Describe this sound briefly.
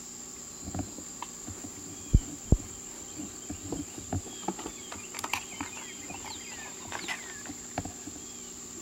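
Insects shrilling in a steady high drone.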